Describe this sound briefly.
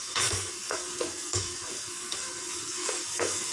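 A spatula scraping and knocking irregularly against a stainless steel wok as stir-fried vegetables and tofu are tossed, over a steady sizzle.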